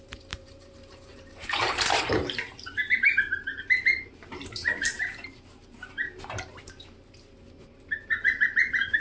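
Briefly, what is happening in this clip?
Goslings dabbling for romaine in bathwater: scattered splashes and sloshing.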